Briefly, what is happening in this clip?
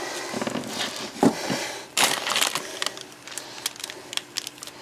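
Plastic packaging crinkling and rustling as hands handle it.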